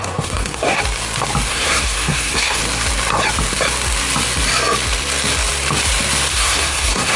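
A steel spoon stirring and tossing rice through fried onions in a pan, scraping against the pan about twice a second, over the steady sizzle of hot oil.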